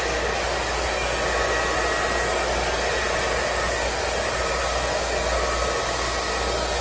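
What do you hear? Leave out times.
Handheld hair dryer running steadily, a continuous rush of air with a faint motor whine, blowing wet acrylic paint across a canvas.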